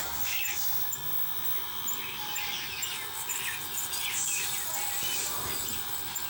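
Spinning video head drum of a Philips VR355 VCR running with folded paper held against it to clean the dirty heads, giving a steady high whine over a low hum.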